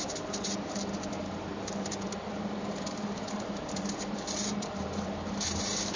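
TIG welding arc on a steel cylinder: a steady low hum with short bursts of crackling hiss, one at the start and two more near the end.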